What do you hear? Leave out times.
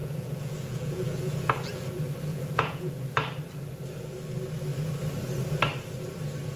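Chef's knife slicing button mushrooms on a wooden cutting board.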